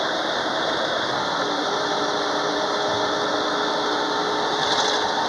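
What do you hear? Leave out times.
Steady road and engine noise inside a moving bus.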